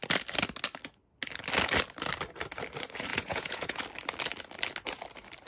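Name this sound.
plastic bag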